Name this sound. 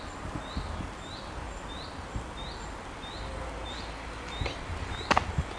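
bird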